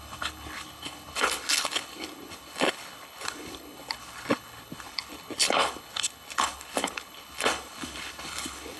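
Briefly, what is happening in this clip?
Wooden rolling pin rolling over a slab of soft clay on a table, with hands pressing and patting it.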